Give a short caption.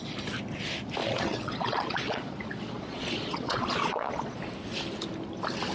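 Kayak paddle strokes through shallow, duckweed-covered marsh water: irregular splashes, sloshing and drips as the blades dip and lift.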